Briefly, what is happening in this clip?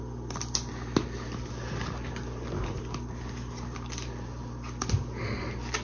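Soft, scattered clicks and taps of baseball trading cards being handled and flipped through.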